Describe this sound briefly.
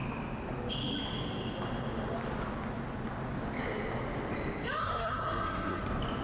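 Table tennis between points: short high squeaks of players' shoes on the sports floor and light bounces of a table tennis ball.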